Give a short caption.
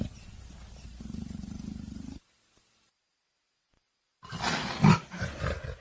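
A big cat growling and roaring in a string of long, low, rough calls.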